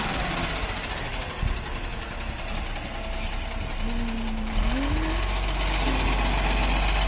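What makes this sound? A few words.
garbage truck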